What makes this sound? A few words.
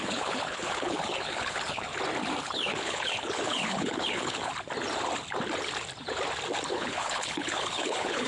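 water splashing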